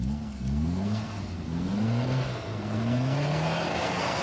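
UAZ Patriot off-road SUV's engine revving hard in repeated rising surges, close by and getting louder in the first second or two.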